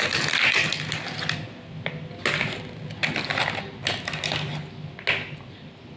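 Shiny plastic snack wrapper crinkling as it is torn open and peeled off a chocolate crepe roll: dense crackling for the first second and a half, then a few separate rustles.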